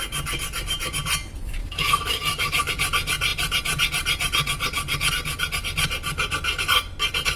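Flat file rasping in quick short strokes across a rough edge of a Rochester Quadrajet carburetor's body casting, dressing down casting roughness. The strokes pause briefly just before one and a half seconds in.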